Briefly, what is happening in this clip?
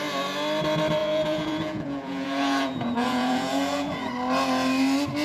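BMW E30 3 Series coupé spinning: its engine held at high revs, the pitch wavering up and down as the throttle is worked, with several brief drops, over continuous tyre squeal from the spinning rear wheels.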